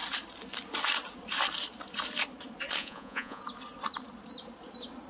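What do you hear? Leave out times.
Dry fallen leaves crunching and rustling in irregular bursts, as from someone stepping through leaf litter.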